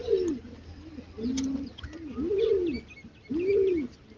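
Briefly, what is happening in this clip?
Bird calls.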